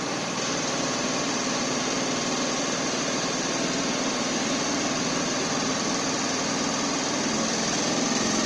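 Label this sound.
boat engine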